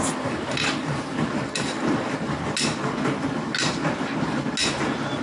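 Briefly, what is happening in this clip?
Beko WTK104121W front-loading washing machine tumbling a wet load on the main wash of its Dark Care programme.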